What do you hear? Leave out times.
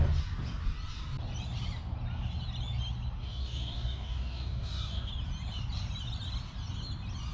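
Several birds chirping and calling over a low steady rumble.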